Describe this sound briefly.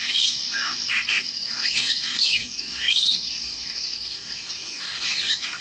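Songbirds chirping and calling, many short chirps and whistles from several birds over a steady high-pitched background tone.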